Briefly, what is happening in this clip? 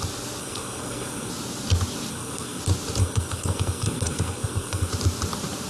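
Computer keyboard typing.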